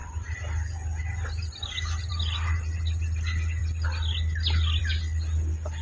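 Birds chirping in short falling calls again and again over a steady high-pitched insect drone, with a low rumble underneath and a single click shortly after the start.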